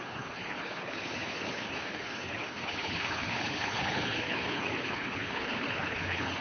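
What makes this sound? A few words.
tractor engine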